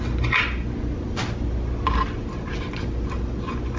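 Small paring knife scraping seeds off a roasted chile on a cutting board: one sharp knock of the knife about half a second in, then soft scrapes and light scattered ticks.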